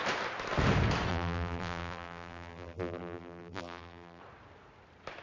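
Fireworks going off: a deep boom about a second in, then several sharp bangs over a crackling hiss that gradually fades away.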